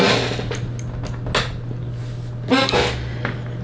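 A MIDI keyboard's power switch clicking off once, a single sharp click about one and a half seconds in, over a low steady hum. A short murmur of a voice follows near the end.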